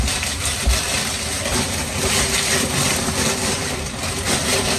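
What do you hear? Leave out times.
Kitchen tap running into a stainless steel sink while bagged salad greens are rinsed, with the plastic packaging crinkling and rustling in the hands throughout.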